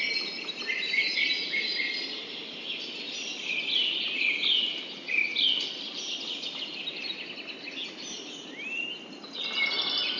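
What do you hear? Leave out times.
A chorus of several songbirds chirping and singing in dense, overlapping phrases.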